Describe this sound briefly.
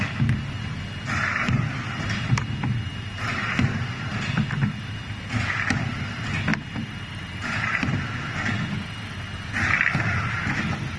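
Paper tube (paper core) making machine running.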